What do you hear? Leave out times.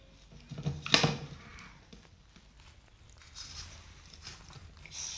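Large kitchen knife slicing through watermelon: several short, crisp crunching cuts through the rind and flesh.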